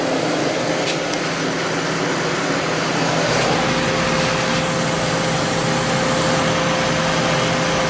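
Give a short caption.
Hampton Bay BHDH2500AS1 dehumidifier running normally: a steady, loud fan whir over the quiet hum of its reciprocating compressor.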